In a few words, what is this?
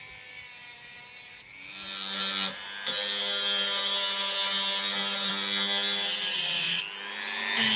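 rotary tool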